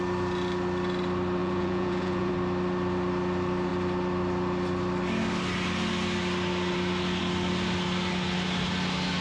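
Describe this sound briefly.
Two-stroke 1953 Detroit Diesel engine running steadily, driving a Corley circular sawmill.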